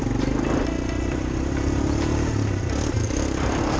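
ATV (quad bike) engine running steadily as it is ridden along a gravel road, with a rushing hiss building near the end.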